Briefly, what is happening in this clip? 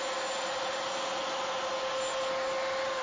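A DCA mini dustless table saw with a 4-inch blade runs at a steady whine while a short piece of wood is cut to length.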